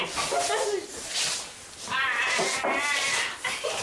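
High-pitched wordless human vocalizing: several short voiced calls whose pitch wavers and bends, with a bleat-like quaver.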